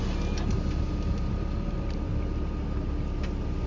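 Supercharged Toyota Land Cruiser FZJ80's straight-six idling steadily while stopped, heard from inside the cab, with a faint steady whine and a few light clicks.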